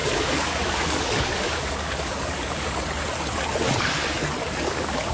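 Splashing and churning river water as several crocodiles tear at a wildebeest carcass, with a sharper splash about four seconds in.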